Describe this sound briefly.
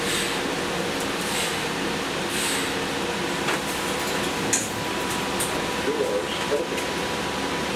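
Interior sound of a 2017 New Flyer XN40 Xcelsior CNG bus with a Cummins ISL-G engine.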